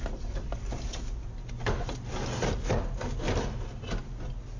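Radiator and plastic fan shroud being worked out of a car's engine bay: a run of scrapes and knocks of plastic against the car, bunched in the middle.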